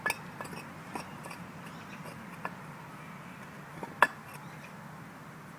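Sharp clinks of a hand tool knocking against stone paving slabs: a handful of scattered taps, the loudest about four seconds in.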